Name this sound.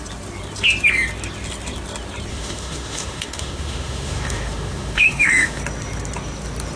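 crow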